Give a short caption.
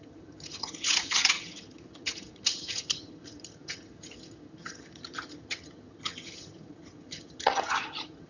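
Crisp, irregular crunching of someone biting into and chewing whole chong-gak (ponytail radish) kimchi, the firm radish snapping with each bite.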